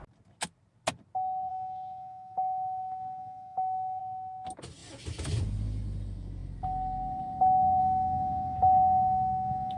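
Two clicks, then a car's dashboard warning chime dinging about once a second. About five seconds in, the 2014 GMC Terrain's engine is started and settles into idle, with the chime dinging again over it.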